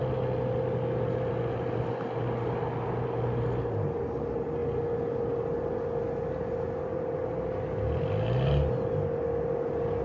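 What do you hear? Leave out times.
Fishing tug's inboard engine running at low speed, its pitch rising and falling several times as the throttle is worked to ease the boat in to a dock.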